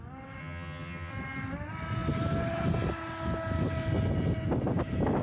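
Radio-controlled model speedboat's motor running with a steady pitched whine that steps up in pitch twice as the throttle is opened.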